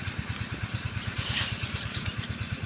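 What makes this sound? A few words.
engine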